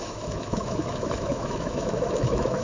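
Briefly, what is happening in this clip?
A scuba diver's breathing heard through an underwater camera housing: a continuous low rumbling churn of exhaled bubbles.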